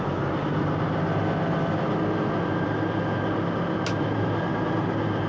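A vehicle engine running steadily at low speed while driving slowly, with a steady hum of held low tones. A single short, sharp click about three and a half seconds in.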